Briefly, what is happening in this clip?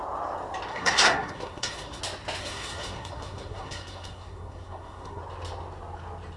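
Clinks, rattles and knocks of a rope pulley, chain and snap hooks being handled against a steel livestock trailer gate.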